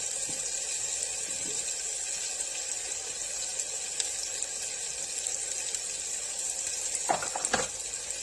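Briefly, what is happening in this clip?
Onions and spices frying in hot oil in a pressure cooker: a steady sizzle that slowly dies down, with a few light taps of a utensil against the pot.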